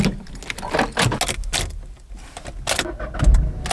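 A run of sharp clicks and knocks, then, about three and a half seconds in, the steady low rumble of a Volkswagen Polo being driven, heard from inside the cabin.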